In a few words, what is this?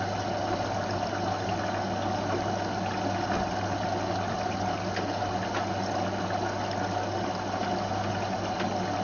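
washing machine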